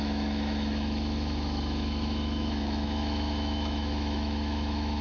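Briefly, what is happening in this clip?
Massey Ferguson 1020 compact tractor's diesel engine idling steadily, heard from inside the cab.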